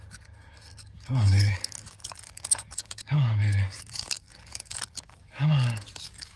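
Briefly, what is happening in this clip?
Thin metal pick scraping and picking at hard clay and rock around a loose Herkimer diamond crystal, working it free.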